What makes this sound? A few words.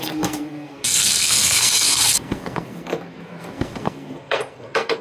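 water tap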